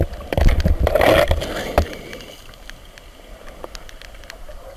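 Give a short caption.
A swimmer diving under the sea, with splashing and bubbling heard by a submerged microphone.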